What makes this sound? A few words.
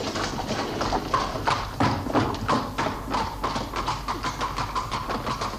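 horse hooves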